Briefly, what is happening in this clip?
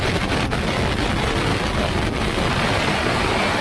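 Steady wind rush on a camera mounted on the wing of an ultralight trike in flight, mixed with the trike's engine and pusher propeller running at cruise.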